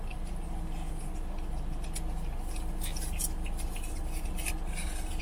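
A small dog licking whipped cream out of a paper cup, with soft wet clicks of tongue and muzzle against the cup, thickest in the middle. Under it runs a steady low hum inside the car.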